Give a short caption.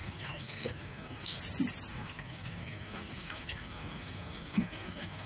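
Steady high-pitched insect chorus droning without a break, with a few faint ticks here and there.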